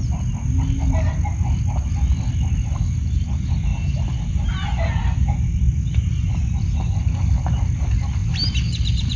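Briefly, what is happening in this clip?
Frogs and birds calling around floodwater: many short high chirps and several rattling trills.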